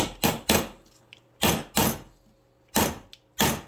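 A mallet striking a socket seated on a bolt in a Husqvarna 394XP chainsaw crankcase, working it against a stubborn old fastener: about eight sharp blows in short groups of three, two, one and two.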